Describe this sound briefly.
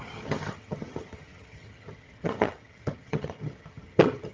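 Hands moving over an inflatable dinghy's PVC fabric and picking up a plastic valve: scattered rustles and small knocks.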